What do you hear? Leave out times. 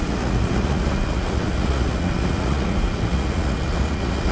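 BMW S1000RR's inline-four engine running at a steady cruise, with heavy wind rush on the rider's microphone.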